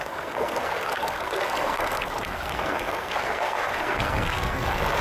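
Small lake waves lapping and splashing against shoreline rocks: a steady wash with many small splashes. A low rumble comes in about four seconds in.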